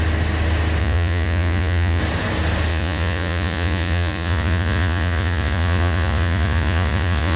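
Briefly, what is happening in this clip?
Loud, steady mechanical background noise of the car park: a low hum under a constant rushing drone, with thin high whining tones. Its character shifts abruptly several times.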